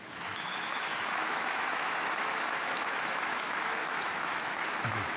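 Audience applauding, a steady dense clapping that builds up within the first half second and holds, with a brief high whistle-like tone about half a second in.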